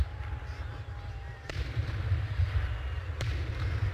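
Aerial fireworks bursting: three sharp bangs about a second and a half apart, over a steady low rumble.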